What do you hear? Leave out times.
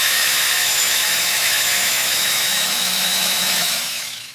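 Reciprocating saw (Sawzall) cutting through the steel rear frame of a 1993 Honda Shadow 600 motorcycle.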